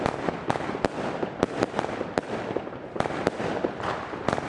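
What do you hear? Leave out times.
Rubro Heavy Legend 25-shot consumer firework cake firing.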